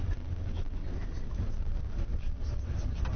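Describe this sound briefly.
Minibus cabin on the move: a steady low engine and road rumble with scattered light rattles, and a faint voice from the radio underneath.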